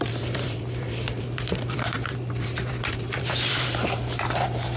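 Handling and turning the page of a hardcover picture book: scattered soft clicks and paper rustles, with a brief swish of the page about three and a half seconds in, over a faint steady hum.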